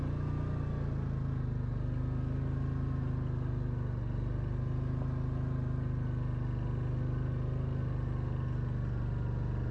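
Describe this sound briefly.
Quad bike engine running steadily under load on a steep dirt-track climb, its pitch wavering a little with the throttle.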